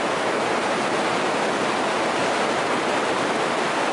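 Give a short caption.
Waves breaking on a sandy beach: a steady wash of surf that swells slightly in loudness now and then.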